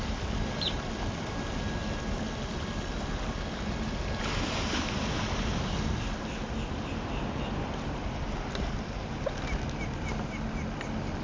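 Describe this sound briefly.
Steady wind buffeting the microphone over the wash of the sea.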